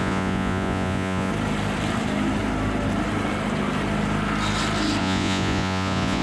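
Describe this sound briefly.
Boat's outboard motor running steadily, a constant low hum, with wind and water noise over it.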